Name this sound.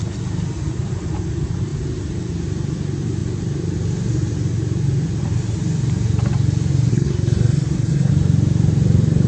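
engine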